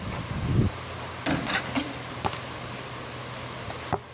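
A basketball knocking three times, short sharp thuds about a second apart. The last one comes as a shot strikes the hoop.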